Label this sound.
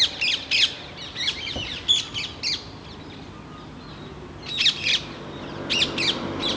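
bird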